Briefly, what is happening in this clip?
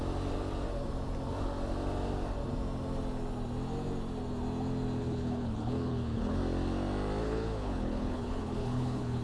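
Adventure motorcycle's engine heard from the rider's seat while riding, its pitch rising and falling as the throttle opens and closes and gears change, over a steady rush of wind and road noise.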